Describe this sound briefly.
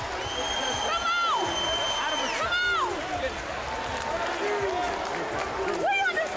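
Arena crowd cheering and shouting after the final bell of a boxing match, with loud individual shouts rising above the steady din.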